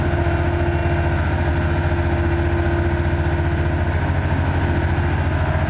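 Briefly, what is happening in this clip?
Small Caterpillar excavator's diesel engine running steadily while it digs, with its note shifting a few times.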